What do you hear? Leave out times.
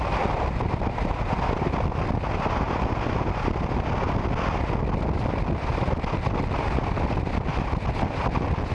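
Steady wind rush and road noise from a motorcycle cruising at highway speed, with wind buffeting the microphone.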